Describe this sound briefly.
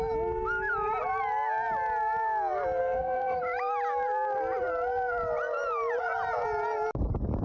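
A pack of wolves howling in chorus: several overlapping howls, one long steady low howl held beneath higher ones that glide up and down.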